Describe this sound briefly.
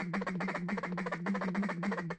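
Mallard hen-style quacking.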